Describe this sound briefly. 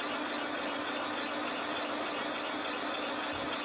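A lathe running under power, its gearing making a steady mechanical whir with a constant hum, as a boring bar turns in the bore of a motor mount, taking a boring pass.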